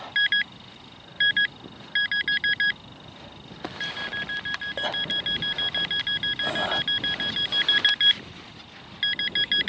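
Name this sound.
pinpointer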